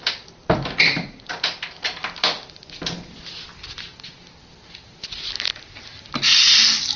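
Bathroom sink faucet turned on briefly, water hissing into the basin for about a second near the end. Before it come scattered sharp clicks and knocks.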